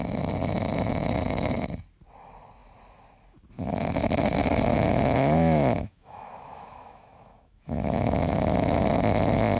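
Domestic cat snoring in its sleep: three long snores about four seconds apart, with quieter breaths between them. The middle snore carries a brief wavering whistle-like pitch.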